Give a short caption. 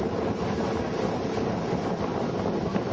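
Motor launch's engine running steadily at speed, a constant drone whose pitch shifts slightly now and then, with wind buffeting the microphone.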